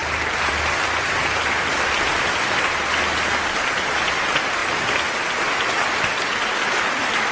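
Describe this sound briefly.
A concert hall audience applauding as the conductor takes the stage.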